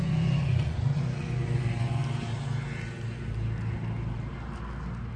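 A motor vehicle's engine running steadily, loudest about a second in and then slowly fading.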